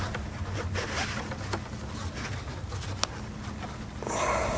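Cord being wrapped around cedar posts in a lashing: soft rustling and scraping of rope on wood, a sharp click about three seconds in, and a longer rasping swish near the end.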